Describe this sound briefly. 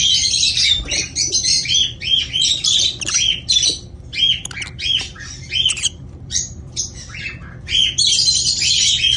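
Lovebirds in a nest box with their chicks, calling in a busy, crowded run of short, high calls.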